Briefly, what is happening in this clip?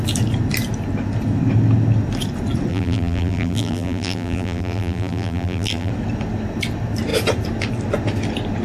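A person chewing a mouthful of food, with soft wet mouth clicks and smacks scattered throughout.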